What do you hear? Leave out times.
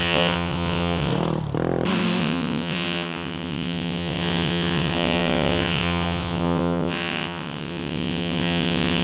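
Dirt bike engine revving up and down as it is ridden.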